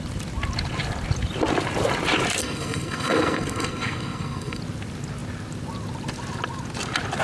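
Crab handling around a plastic bucket: a few sharp knocks and scrapes, the loudest a short cluster about three seconds in and another single knock near the end, over a steady outdoor hiss.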